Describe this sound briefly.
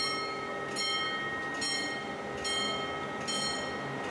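Warning bells of an Italian TD96/2 level crossing, several bells ringing with repeated strikes that overlap, while the barriers come down.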